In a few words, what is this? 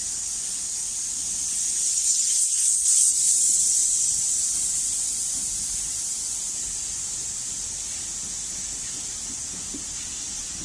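steam locomotive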